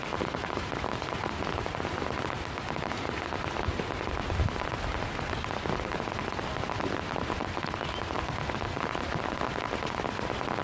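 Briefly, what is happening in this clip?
Steady, heavy rain falling on open water, a dense hiss of countless small drop impacts.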